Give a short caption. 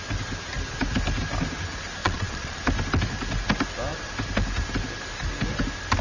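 Computer keyboard typing: irregular sharp key clicks over a loud steady low rumble and a thin steady high whine.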